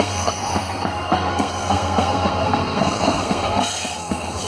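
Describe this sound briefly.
A pair of WDG4 and WDG4D diesel-electric freight locomotives, EMD two-stroke diesels, running past close by, their engines droning under the clatter of wheels over the rails.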